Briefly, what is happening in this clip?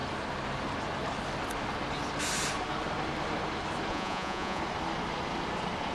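Steady running noise of idling motor vehicle engines.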